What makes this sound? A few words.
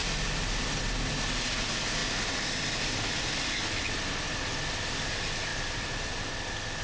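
hot air gun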